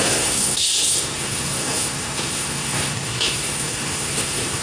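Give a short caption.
Noodles sizzling in a hot wok as they are tossed and stirred, under a steady frying hiss. Several sharp scrapes and clanks of the metal ladle on the wok break through it.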